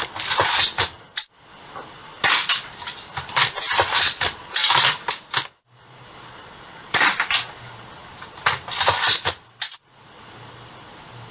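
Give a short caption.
Stock Tokyo Marui L96 AWS, a spring-powered bolt-action airsoft rifle, firing BBs over a chronograph.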